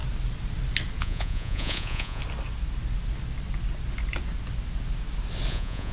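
Scattered light clicks and taps, clustered in the first half, with a brief rustle about two seconds in, over a low steady hum.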